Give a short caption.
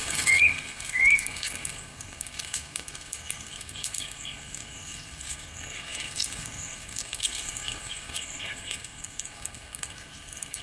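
Eggshells being cracked and peeled off by hand over a steel bowl: scattered small clicks and crackles.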